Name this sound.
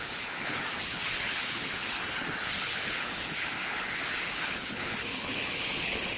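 steam locomotive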